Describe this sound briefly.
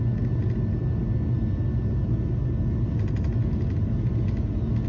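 Boeing 737-800's CFM56-7B jet engines at takeoff thrust during the takeoff roll, heard inside the cabin over the wing.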